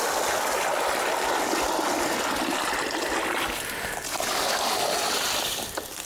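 Water poured from a white five-gallon plastic bucket into a shallow black pan, splashing steadily. It dips briefly about four seconds in, picks up again, and tails off near the end.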